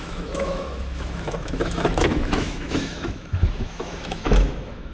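Irregular knocks and clicks from walking and camera handling, over a low steady hum, with one heavier low thump about four and a half seconds in.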